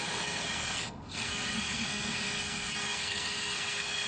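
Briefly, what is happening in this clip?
Cordless brushless drill spinning a wheel cylinder hone inside the rusty steel sleeve of a pintle hitch, honing out rust so the hitch shaft will fit. It runs with a steady whine in two stretches.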